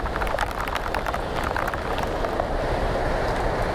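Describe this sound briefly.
Heavy rain downpour: a dense, steady hiss full of sharp individual drop hits, over a low rumble.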